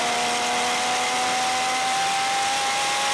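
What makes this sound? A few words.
car engine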